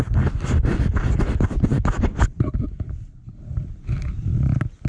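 Wind buffeting the microphone in loud, uneven gusts, with a rapid run of sharp clicks and rustles through the first two and a half seconds.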